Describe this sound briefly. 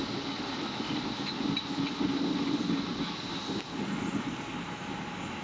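Six-colour flexographic printing machine running at speed, film web travelling over its rollers.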